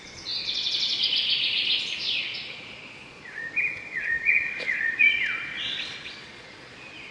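Wild birds calling: a fast trill for about two seconds, then a string of short whistled notes that jump up and down in pitch, fading out over the last couple of seconds over a soft background hiss.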